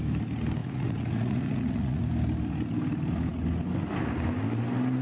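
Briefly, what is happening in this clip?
A motor vehicle's engine running.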